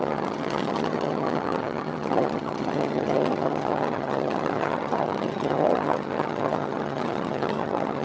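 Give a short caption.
A diesel-hauled heritage train running, heard from an open coach window: a steady rumble of wheels on rail.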